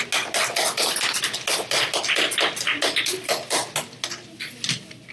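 A small audience clapping in a scattered patter of separate claps that thins out about three and a half seconds in and stops a second later.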